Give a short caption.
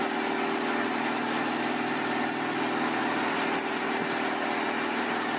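Cummins diesel engine running steadily on a test stand.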